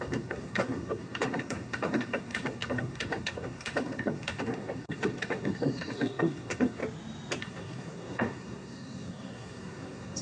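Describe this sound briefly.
Shop press being worked to push a new ball bearing down onto a lathe headstock gear shaft.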